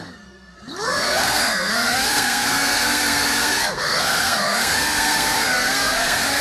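Brushless motors of a GEPRC CineLog 35 cinewhoop whining with their 3.5-inch ducted propellers. The pitch swoops down as the throttle is chopped at the start, climbs back to a steady high whine about a second in, and dips briefly around four seconds in and again near the end.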